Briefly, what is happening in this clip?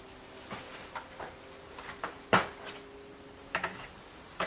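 Scattered clicks and knocks of hard plastic and metal parts being handled during reassembly of an Elite Turbo Muin bike trainer, as its plastic cover is fitted over the aluminium housing. The knocks come irregularly.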